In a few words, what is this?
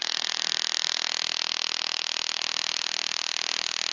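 medical laser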